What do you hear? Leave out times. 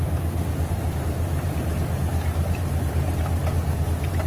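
A steady low machine hum, with a few faint clicks and scrapes of a wooden stir stick against a metal paint can as gold powder is mixed into sanding sealer.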